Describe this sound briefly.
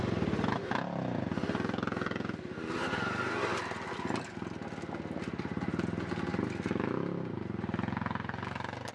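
Dirt bike engines on a motocross track, revving up and falling back over and over as the riders go round.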